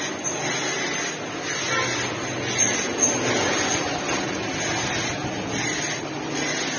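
Aerosol spray can with a clip-on trigger handle hissing in a string of short bursts, each about a second long with brief pauses, as clear top coat is sprayed onto a helmet.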